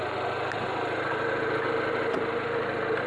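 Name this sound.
car engine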